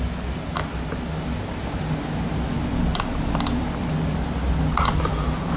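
Light clicks and taps from handling the phone, about five of them spread out, over a steady low hum.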